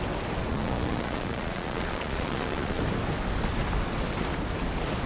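Steady rushing noise of wind buffeting the microphone, mixed with small waves washing over the rocks at the shoreline.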